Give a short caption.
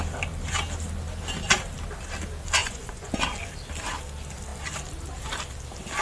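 Rohu fish pieces coated in spices and mustard oil being mixed by hand on a metal plate: faint, irregular taps and scrapes as the fingers and fish pieces knock and slide against the plate.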